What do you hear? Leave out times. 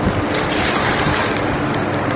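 Thin plastic produce bag crinkling and rustling in short bursts as a packaged grocery item is handled and lifted out.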